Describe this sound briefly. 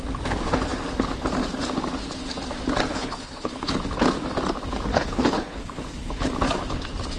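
Trek Slash full-suspension mountain bike clattering as it rides down a rough trail: irregular knocks and rattles from the bike over the ground, over a low rumble and a steady hum.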